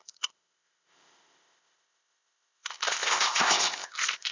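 A few faint clicks, then from about two and a half seconds in, small plastic bags of diamond painting drills crinkling and rustling as they are handled.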